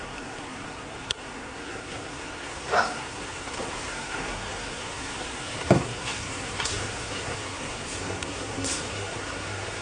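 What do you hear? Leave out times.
A steady low hum with a few isolated knocks and clicks.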